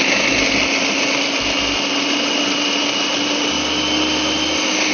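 Electric kitchen blender running steadily, grinding a thick red pesto, its motor pitch creeping up slightly.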